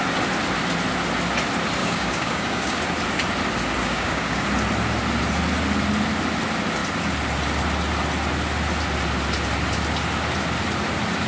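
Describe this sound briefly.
Heavy rain pouring steadily on trees, lawn and a porch roof, an even hiss.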